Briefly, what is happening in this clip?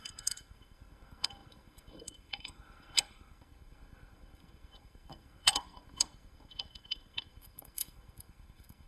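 Scattered sharp clicks and light clinks of small hard parts being handled during tractor maintenance, irregular.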